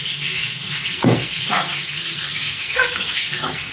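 Steady hiss of running tap water, with a sharp knock about a second in and a couple of lighter knocks later.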